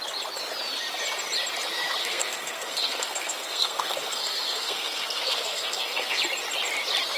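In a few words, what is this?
birds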